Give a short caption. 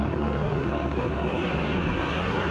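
Close motor vehicle engine running under way.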